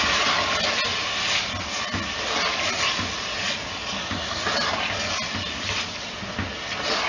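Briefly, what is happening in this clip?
Washed split moong dal being stirred with a spatula through hot masala in a metal pot, the grains scraping and sizzling, the sizzle easing off as it goes.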